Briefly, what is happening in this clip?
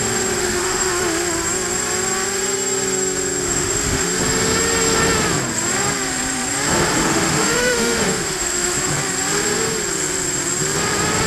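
Brushless motors and propellers of an FPV hexacopter whirring, the pitch rising and falling as the throttle changes in flight, with a steady high whine over it.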